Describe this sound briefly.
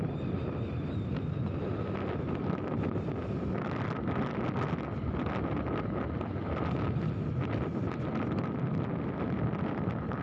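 Wind buffeting the microphone on a moving motorcycle at road speed, over the steady noise of the bike's engine and tyres, with a thin high whine held through most of it.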